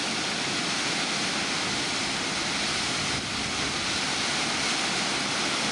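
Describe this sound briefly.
Water pouring over a river weir: a steady, unbroken rush.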